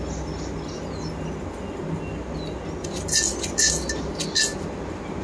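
Mustard seeds and urad dal going into hot oil in a metal kadai: about four sharp clinks and crackles a little past the middle, over a faint steady hum.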